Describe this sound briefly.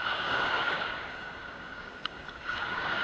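Wind gusting over the microphone and water lapping around a small boat, in two louder surges early on.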